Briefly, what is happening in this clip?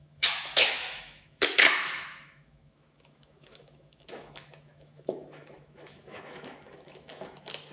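Packing tape pulled off the roll in about seven short, loud rips while being wrapped around a cardboard tube joined into thin plastic water bottles, with crinkling and handling noise of the plastic between the rips.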